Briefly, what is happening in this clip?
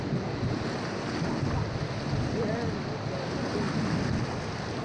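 Steady rush of churning river water pouring from a dam's spillway gates, with wind buffeting the microphone.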